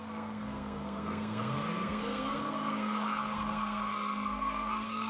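Car burnout: the engine revs up about half a second in and is then held high and steady while the spinning rear tyre squeals against the pavement.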